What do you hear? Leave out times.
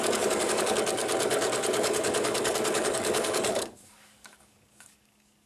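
Electric sewing machine stitching through fabric and foundation paper at a fast, even pace, set to a short stitch length.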